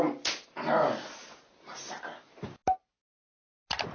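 A sharp slap, a hand striking a face, about half a second in, among short vocal sounds; a single sharp click follows near the three-second mark.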